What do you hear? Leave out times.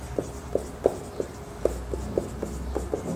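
Marker pen writing on a whiteboard.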